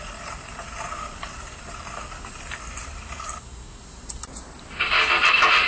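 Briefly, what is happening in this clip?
A hand-cranked meat grinder turning as it grinds meat and stuffs sausage, a moderate sound with a faint repeating pulse.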